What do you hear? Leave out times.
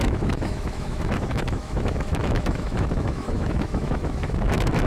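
Moving passenger train heard from on board: a steady low rumble of the coach running on the track, with wind buffeting the microphone.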